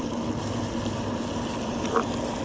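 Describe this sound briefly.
Steady mechanical hum with a constant low tone, like a motor running.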